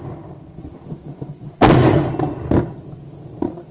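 Shotgun firing: one loud report about two seconds in, then two fainter cracks, the first about a second later and the second near the end.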